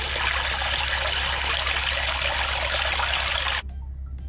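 Water being poured steadily into a container, a continuous splashing rush that stops abruptly near the end.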